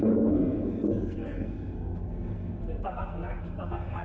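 Men talking indistinctly: a loud burst of voice at the start and quieter talk near the end, over a low steady background.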